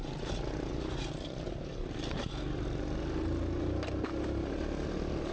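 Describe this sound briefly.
Aveta Ranger Max cub-style trail motorcycle engine running steadily as the bike is ridden off-road, with a few short knocks over the drone.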